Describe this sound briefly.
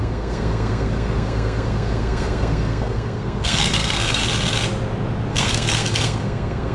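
Arc welder crackling in bursts as a seat-mount bracket is welded.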